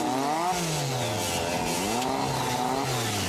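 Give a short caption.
Motorcycle engines being revved hard over and over, the pitch climbing and falling in quick blips, with crossing pitches from more than one bike.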